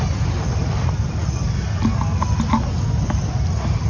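Outdoor ambience: a steady low rumble and a constant thin high-pitched drone, with a few small clicks and several short faint calls about two to three seconds in.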